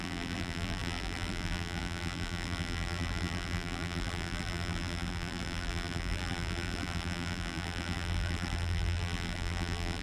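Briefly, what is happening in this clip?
1968 Scharpf Elektronica 2920 washing machine running with a steady low motor hum.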